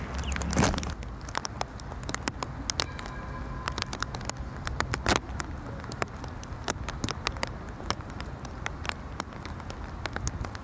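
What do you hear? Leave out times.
Light rain pattering: many irregular, sharp drop ticks over a steady soft hiss.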